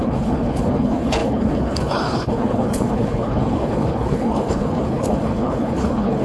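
Steady drone of an airliner cabin in flight, engine and airflow noise, with a few faint clicks and a short rustle about one and a half seconds in.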